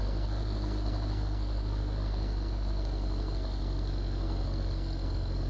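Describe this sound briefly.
Husky A-1C's piston engine and propeller running at a steady low taxi idle, a constant low drone.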